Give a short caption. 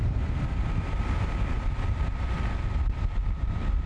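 Steady low engine-and-wind rumble from a moving motor vehicle travelling alongside a racing cyclist.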